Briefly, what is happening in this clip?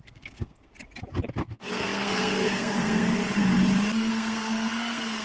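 Scattered light taps and scrapes of hand work on pine boards.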